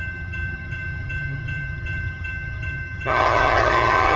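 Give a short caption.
Diesel locomotive's multi-chime air horn sounding three long blasts, with the steady rumble of the approaching train underneath.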